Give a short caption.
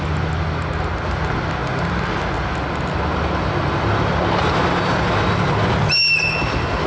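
JR Freight DF200 diesel-electric locomotive approaching with its diesel engines running and growing louder.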